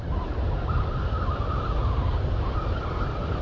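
Steady low rumble of surf and wind on the microphone, with a wavering high tone that comes and goes over it.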